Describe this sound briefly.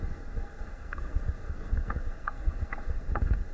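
Bicycle rolling fast over a bumpy dirt field track while being pulled by dogs: a steady low rumble of the ride.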